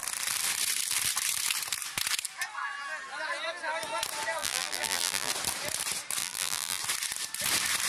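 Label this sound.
firecrackers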